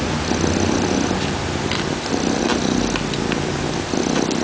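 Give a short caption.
Mother cat purring steadily while nursing her newborn kittens, the purr rising and falling in an even rhythm with her breathing.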